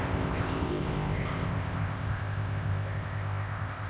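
Diesel freight locomotive's engine throttled down, a steady low drone as the train rolls slowly toward the camera, easing off a little about two seconds in.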